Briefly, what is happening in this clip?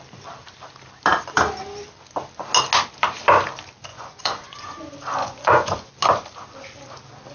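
Metal spoon clinking and scraping against a glass bowl while stirring shredded cabbage into a thin mayonnaise dressing, with irregular clinks and a few sharper knocks.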